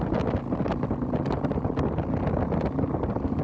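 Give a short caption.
Heavy wind buffeting the microphone at freeway speed on a Harley-Davidson motorcycle, with the engine and road noise running steadily underneath.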